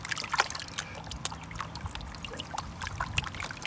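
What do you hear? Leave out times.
Water sloshing, dribbling and splashing in a plastic gold pan as a slurry of crushed ore is swirled and shaken in a tub of water, with many small irregular drips and splashes.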